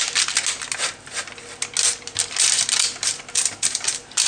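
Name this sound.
baking paper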